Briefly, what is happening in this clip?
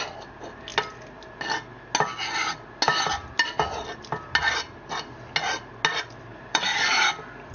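A spoon scraping cooked chicken livers out of a nonstick frying pan into a glass blender jug.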